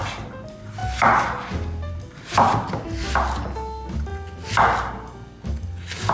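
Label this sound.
knife chopping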